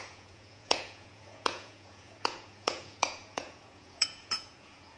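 Nine sharp, bright taps of a metal spoon at uneven intervals, each ringing briefly.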